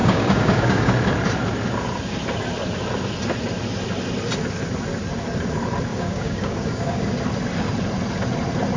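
Steam traction engine running as it moves, with a hiss of steam; the sound drops a little after about two seconds.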